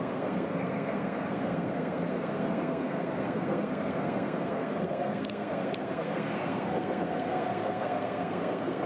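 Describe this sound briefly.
Keihan electric commuter train running at speed, heard from inside the front car behind the driver's cab: a steady rumble of wheels on rail with a faint motor hum and a couple of brief clicks from the track.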